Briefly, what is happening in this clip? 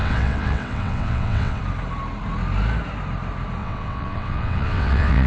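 Wheel loader's diesel engine working under load.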